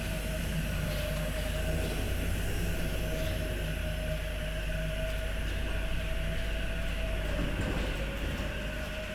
Düsseldorf, parking garage, alarm
Inside an inner city parking garage. The sound of a constant alarm signal and a service wagon passing by.
soundmap d - social ambiences and topographic field recordings
Düsseldorf, Germany